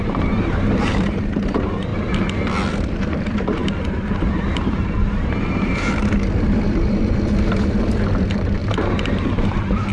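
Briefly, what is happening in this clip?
Electric mountain bike riding up a dirt trail: Bosch CX mid-drive motor giving a steady low hum under power.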